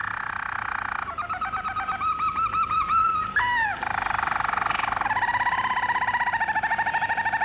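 Canary singing: runs of quick, repeated rolling notes, a short downward-slurred note a little before halfway, then a long, fast, even trill through the rest.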